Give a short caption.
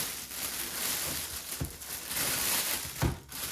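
Clear plastic bag crinkling and rustling as it is pulled off a boombox, with two short low thumps.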